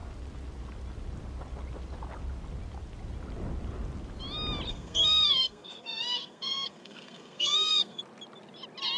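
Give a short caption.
A faint low rumble.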